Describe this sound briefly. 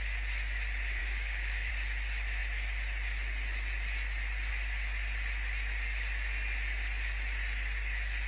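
Small boat's engine running steadily under way.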